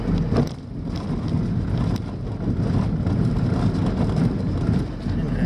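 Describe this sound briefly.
Mercedes camper van's engine and road noise heard from inside the cab while driving, a steady hum whose pitch steps a couple of times.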